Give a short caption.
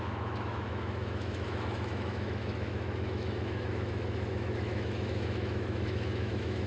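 Freight train led by a CSX GE ES44AH diesel locomotive sounding its multi-note air horn.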